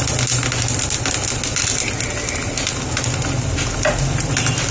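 Brinjal dosa batter sizzling and crackling on a hot dosa tawa, with scattered light clicks.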